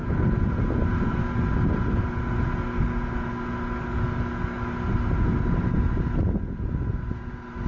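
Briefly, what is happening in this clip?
Wind buffeting the microphone in uneven gusts, with a faint steady drone underneath.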